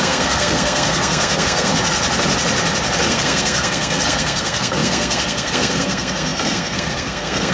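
Norfolk Southern GE Dash 9-44CW diesel-electric locomotive rolling past at close range. Its engine runs steadily under the noise of its wheels on the rails. A few faint clicks of wheels on the track come near the end.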